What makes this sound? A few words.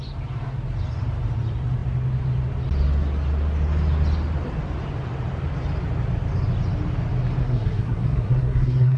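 chicken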